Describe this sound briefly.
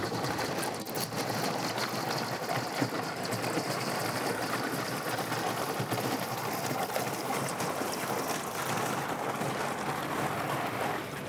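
Thin canal ice breaking up and scraping along a narrowboat's hull as the boat pushes through it.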